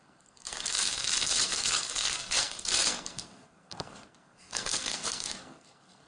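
Foil wrapper of a Panini Mosaic Serie A soccer trading-card pack crinkling as it is opened by hand. There is a long spell of crinkling from about half a second in, then a shorter one around four and a half seconds in.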